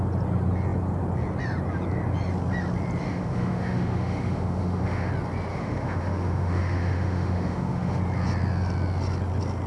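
Many short, harsh bird calls, each falling in pitch, over a steady low hum and an even background rush.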